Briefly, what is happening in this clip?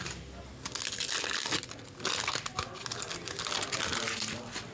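Trading-card pack wrappers being torn open and crinkled, with the cards handled and squared into stacks: an irregular run of short crackles, rips and light clicks.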